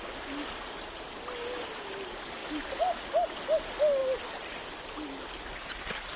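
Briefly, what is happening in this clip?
River water running.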